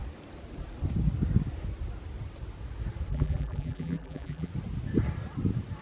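Wind buffeting the microphone on an open chairlift: an irregular low rumble in gusts that picks up about a second in.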